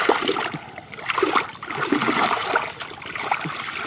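Hands groping and sloshing through shallow muddy water and silt, making irregular splashes, squelches and gurgles.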